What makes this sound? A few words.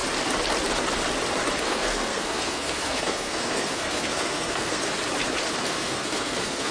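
rain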